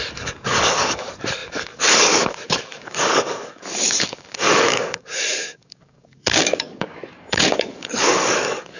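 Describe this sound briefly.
Footsteps crunching on gravel with gear rattling as a shooter runs.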